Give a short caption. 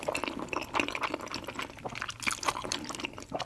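Close-miked eating sounds of creamy white-sauce pasta with shrimp: wet chewing and slurping of sauced noodles, a dense run of small sticky, wet clicks.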